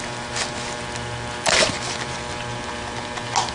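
Two short sharp clicks, a louder one about one and a half seconds in and a lighter one near the end, as the parts of a cut-open Valvoline oil filter are handled in gloved hands.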